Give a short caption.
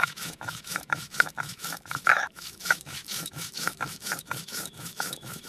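Stone roller scraping back and forth on a flat grinding stone, crushing wet coriander seeds into paste.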